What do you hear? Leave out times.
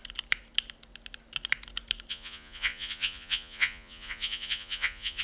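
Steady fast typing on a NEO65 gasket-mount mechanical keyboard with an aluminium plate, no foam, lubed JWICK Molly linear switches and Cherry-profile keycaps: a dense, even run of clacky keystrokes.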